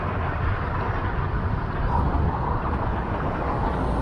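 Steady city street traffic noise, a low rumble with hiss, heard from a bicycle riding along the road.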